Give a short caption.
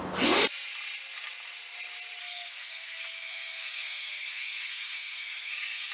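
Vacuum cleaner motor running with a steady high whine, turned down and thin, with its low end cut.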